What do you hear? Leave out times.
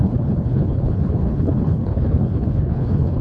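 Steady low rumble of a motorbike riding through city traffic, engine and road noise without a break.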